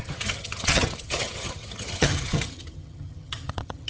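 Plastic bread bag crinkling as it is handled, with a loud low thump about two seconds in, then a few light clicks.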